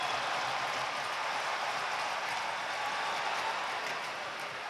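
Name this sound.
crowd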